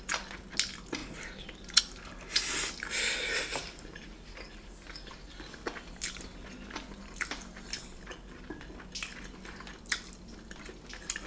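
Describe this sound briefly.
Close-miked eating sounds of two people chewing pieces of spicy braised chicken: wet chewing and mouth smacks, with frequent small clicks of chopsticks.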